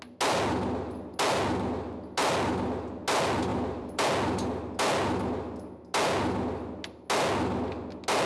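Nine 9 mm pistol shots from a Glock 43X at a steady pace of about one a second. Each shot is followed by a long echo off the walls of the indoor range.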